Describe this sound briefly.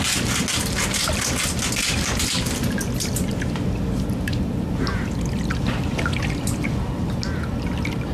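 Something poured from a small handheld container into a bathtub of water.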